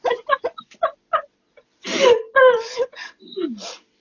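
Women laughing, a quick run of short breathy laughs followed by longer voiced laughter about two seconds in.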